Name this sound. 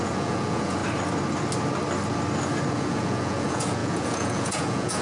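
metal clanks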